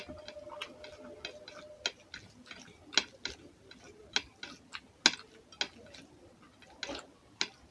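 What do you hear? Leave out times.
Close-miked wet eating sounds.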